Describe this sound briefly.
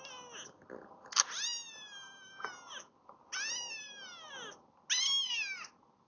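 A young kitten mewing over and over.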